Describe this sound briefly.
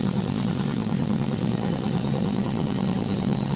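Light airplane's piston engine running steadily at taxi power, heard from inside the cabin.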